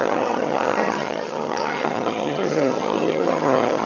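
Overlapping voices of a group of people chatting, with one brief sharp click a little under two seconds in.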